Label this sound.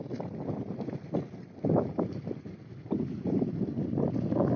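wind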